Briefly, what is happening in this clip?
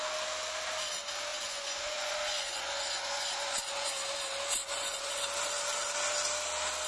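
Angle grinder running continuously as its disc cuts grooves along a row of red clay bricks: a steady, slightly wavering whine over a dense grinding noise.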